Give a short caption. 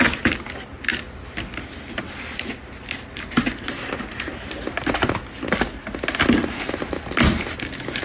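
Cardboard mailing box being torn open by hand: irregular rips and crinkling of cardboard flaps.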